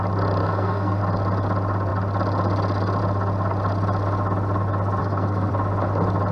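Milling machine running steadily as a flat-bottomed endmill takes a radial cut into a metal workpiece: an even motor hum with the cutter's cutting noise over it.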